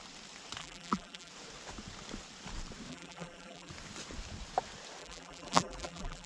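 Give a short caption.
Footsteps of a hiker walking on a path covered in fallen leaves.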